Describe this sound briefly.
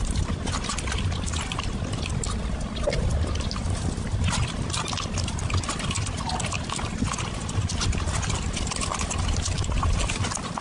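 Close-miked eating sounds: a rapid, irregular run of wet chewing clicks and lip smacks, with fingers mixing rice and curry on the plate.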